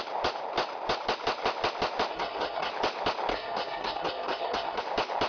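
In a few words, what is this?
pistol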